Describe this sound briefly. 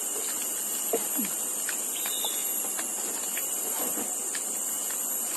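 Insects chirring in a steady high-pitched drone.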